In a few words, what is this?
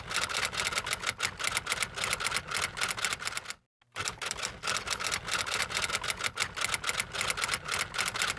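typewriter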